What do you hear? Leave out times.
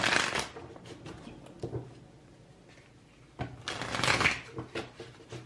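A deck of tarot cards being handled and shuffled.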